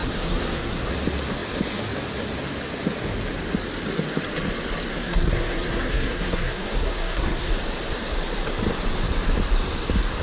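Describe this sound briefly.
Mountain stream rushing over rocks: a steady hiss of water.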